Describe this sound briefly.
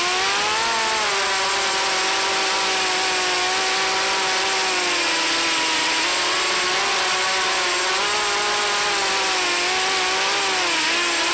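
FPV racing quadcopter's brushless motors and propellers whining, heard from the quad's onboard camera. The pitch wavers up and down constantly as the throttle changes.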